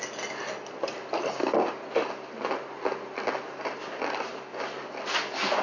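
Scattered light clicks and knocks of things being handled at a table, one sharper knock about two seconds in, with a short rustle near the end.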